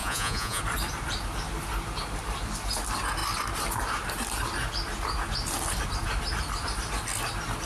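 A Siberian husky and a Pomeranian play-mouthing each other at close range: wet licking and mouth clicks, with the dogs panting.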